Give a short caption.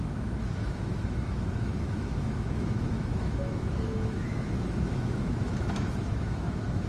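New York City Subway R179 train standing at the platform with a steady low hum.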